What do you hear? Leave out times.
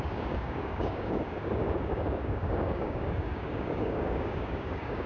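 Wind buffeting the microphone over a steady outdoor hum of city traffic.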